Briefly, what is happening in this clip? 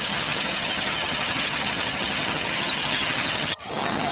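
High-pressure washer jet spraying water onto a motorcycle.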